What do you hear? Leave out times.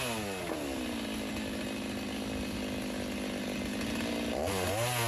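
Gas chainsaw cutting sawmill slabs into firewood.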